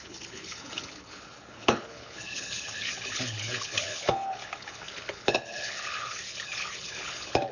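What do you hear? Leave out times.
Kitchen faucet running onto broccoli in a small stainless steel strainer in the sink, water splashing over the florets to rinse the dirt off.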